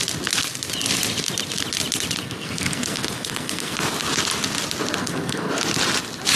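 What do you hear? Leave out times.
Open bonfire of cut olive branches crackling with many sharp pops.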